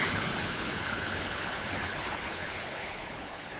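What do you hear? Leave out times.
Tokaido Shinkansen N700-series train passing through the station at speed without stopping.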